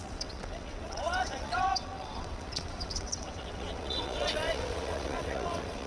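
Footballers' short shouted calls during play, two loud ones about one and a half seconds in and more near the end, over the thuds of the ball being kicked on artificial turf.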